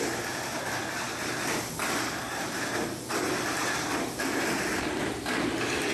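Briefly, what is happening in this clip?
Tamiya Mini 4WD Great Magnum R racing around a plastic Mini 4WD track.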